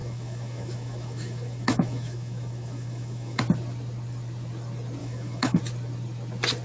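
Computer mouse clicks picked up by the microphone: four sharp clicks spaced one to two seconds apart, several with a softer second click just after, over a low steady hum.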